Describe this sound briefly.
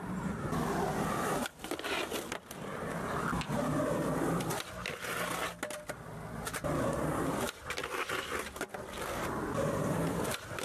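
Skateboard on concrete: polyurethane wheels rolling, trucks and deck grinding and sliding along a concrete ledge, with repeated sharp cracks of tail pops and landings.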